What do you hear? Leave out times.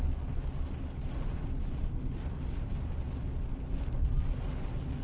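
Car driving in heavy rain, heard from inside the cabin: a steady engine and wet-tyre drone on the road, with rain hitting the windshield.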